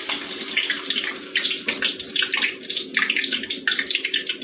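Batter-coated mung bean ball deep-frying in hot oil in a wok, just dropped in: a steady sizzle with dense crackling pops.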